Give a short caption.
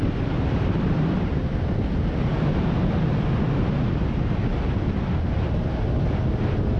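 Steady rush of wind noise on the camera microphone from a sport motorcycle riding at highway speed, with the motorcycle's engine running underneath it.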